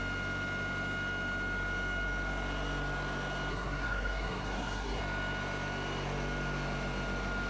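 Electric orbital floor sander with a square pad running steadily on deck boards, its motor giving a loud, even hum with a high steady whine over it.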